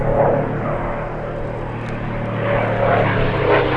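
P-51D Mustang's Packard Merlin V12 engine and propeller as the fighter flies its display, a steady drone that grows louder about three seconds in.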